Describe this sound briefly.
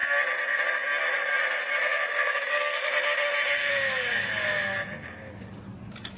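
Car engine held at steady high revs.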